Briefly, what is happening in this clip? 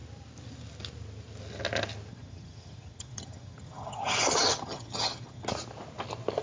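Close-miked eating of mutton biryani by hand.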